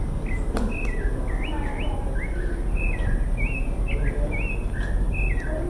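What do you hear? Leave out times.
Small birds chirping continuously, many short quick calls overlapping, over a low steady background rumble.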